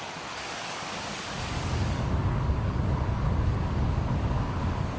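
Steady hiss of rain falling for the first couple of seconds, then a car driving on a wet road: a low, steady rumble of tyres and engine takes over.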